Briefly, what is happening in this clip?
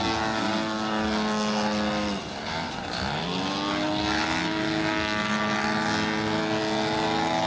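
Desert Aircraft DA-85 single-cylinder two-stroke gas engine and propeller of a large radio-controlled aerobatic model airplane in flight.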